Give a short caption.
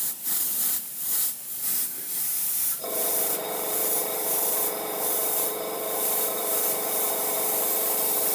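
Airbrush hissing in repeated short bursts as the trigger is pressed and released while spraying paint.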